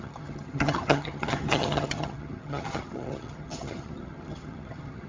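Scattered light clicks, taps and rustles of food and snack packaging being handled on a table, busiest in the first couple of seconds.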